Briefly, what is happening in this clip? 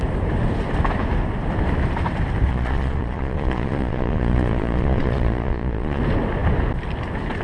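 Wind rushing over an action camera's microphone and mountain bike tyres rolling over a dirt forest trail, a loud, steady rumble with a few sharp knocks from the bike over bumps.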